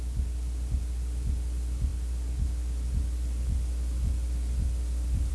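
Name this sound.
hum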